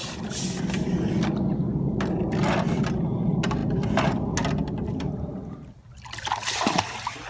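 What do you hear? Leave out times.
Pool brush on a long pole sweeping through the water, splashing and sloshing as it scrubs algae off the pool walls.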